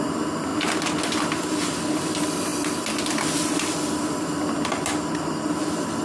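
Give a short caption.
Wooden spoon knocking and scraping in a stainless saucepan of dry granulated sugar on a gas stove, with scattered sharp clicks over a steady hiss.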